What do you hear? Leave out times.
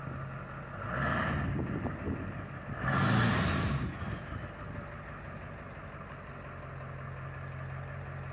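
A 7.3 PowerStroke V8 turbodiesel fitted with a Holset HX50 turbocharger idles steadily.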